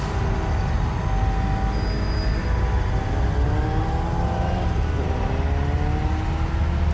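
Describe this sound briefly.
Heavy diesel engines heard out of sight: a steady low rumble with several engine tones slowly rising in pitch, as engines power up.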